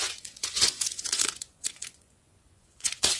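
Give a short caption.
Small plastic bags of round diamond-painting beads crinkling and tearing as they are handled and pulled apart from their strip, in two bouts of rustling with a short pause between.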